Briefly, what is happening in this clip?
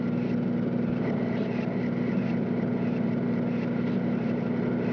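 A machine running steadily with a low, unbroken drone, and faint light knocks now and then.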